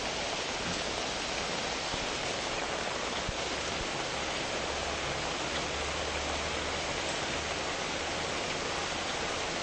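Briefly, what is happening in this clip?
Steady rain falling on a wet street, a constant even hiss.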